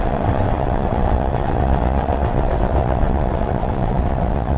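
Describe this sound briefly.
An MBTA Red Line subway car heard from inside while it is moving.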